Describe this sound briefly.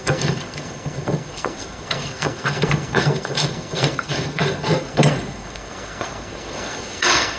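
Ratchet and socket clicking on the rear hub nut as it is unscrewed from the stub axle, with scattered sharp metallic clinks and knocks.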